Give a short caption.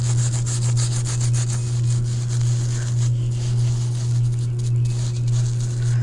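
A hand rubbing over a painted air-dry clay relief plaque to wipe back brown paint, heard as faint dry scratchy strokes. A steady low hum runs underneath and is the loudest sound.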